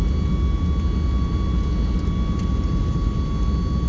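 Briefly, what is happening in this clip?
Steady cabin noise inside a Boeing 737 jet airliner on the ground: a deep, even rumble of the engines and airflow with a thin, steady whine running over it.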